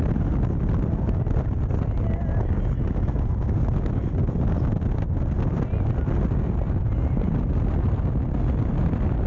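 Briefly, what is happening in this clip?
Steady wind rush buffeting the microphone, over the low drone of an Indian Chieftain's V-twin cruising at highway speed.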